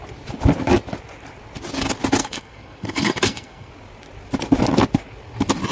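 Pocket-knife blade slitting packing tape on a cardboard box, heard as a series of short scraping, crackling strokes with a few knocks against the cardboard, the loudest about half a second in.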